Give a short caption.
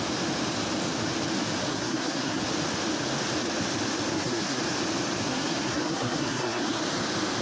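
A muddy flash-flood torrent rushing down a river bed: a loud, steady, unbroken rushing of water.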